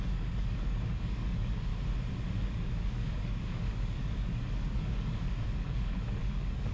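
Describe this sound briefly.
Steady rush and low rumble of airflow around a glider's cockpit on the landing approach, unchanging in level.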